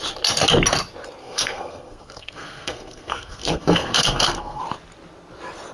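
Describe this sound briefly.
Scissors cutting fabric ribbon, in a few irregular crisp snips and crinkles.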